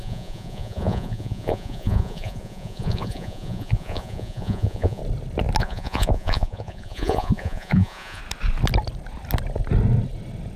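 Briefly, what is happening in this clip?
Water sloshing and gurgling around the camera, with a low rumble and irregular knocks and clicks as a spearfisher moves through a river.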